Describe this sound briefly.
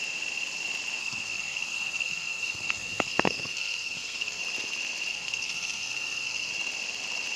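Steady, unbroken high-pitched insect chorus of the forest.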